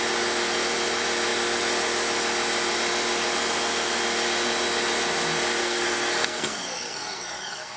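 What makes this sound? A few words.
pressure washer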